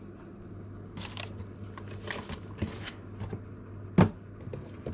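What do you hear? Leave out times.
Rummaging in an open refrigerator: scattered knocks, clinks and crinkling of plastic as packages are moved on the shelves and in the crisper drawer, over a low steady hum.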